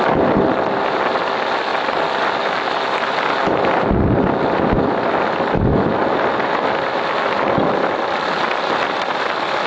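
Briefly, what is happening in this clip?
Kawasaki Ninja 150RR's two-stroke single-cylinder engine running steadily while riding.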